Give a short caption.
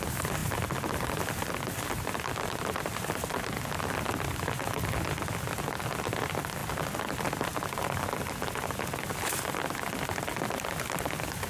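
Steady rain falling, with many small drops ticking.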